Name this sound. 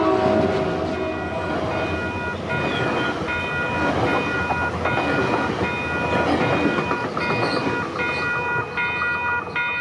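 train horn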